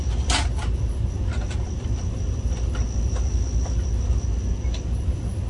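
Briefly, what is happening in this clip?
Light clicks and taps of a projector's main circuit board and its connector panel knocking against the metal chassis as it is fitted: a few scattered ones.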